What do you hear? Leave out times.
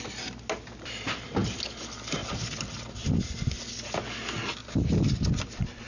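Hands working a ribbed rubber-and-plastic engine air intake tube loose: irregular clicks, knocks and rubbing of plastic and rubber parts, in a few louder clusters.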